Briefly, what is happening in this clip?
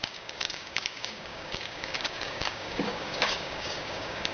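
Aluminium foil crinkling and crackling in faint, irregular clicks as it is folded and pressed by hand around a cardboard form.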